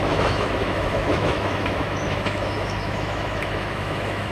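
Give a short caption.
LNER passenger train running past: a steady rush of wheel and rail noise with a few sharp clicks, fading gradually as it moves away.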